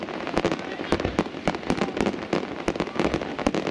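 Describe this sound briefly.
Fireworks display going off.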